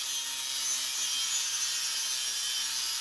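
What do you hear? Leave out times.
Angle grinder's cutting disc cutting through steel bar.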